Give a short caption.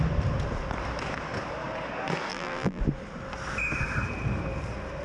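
Ice hockey play on an indoor rink: skates scraping the ice under steady rink noise.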